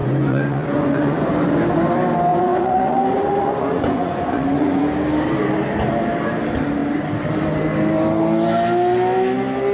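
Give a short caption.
Porsche 911 race car's flat-six engine accelerating hard through the gears: the revs climb in several rising sweeps, each broken off by an upshift.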